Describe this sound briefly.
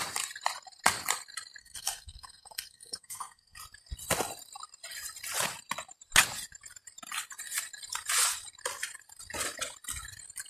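A machete chopping and trimming ears of sticky corn, with crackly husk rustling and tearing between the strokes. Three sharp chops stand out.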